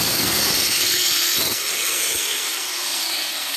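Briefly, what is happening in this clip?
Makita handheld circular saw cutting through a wooden slat.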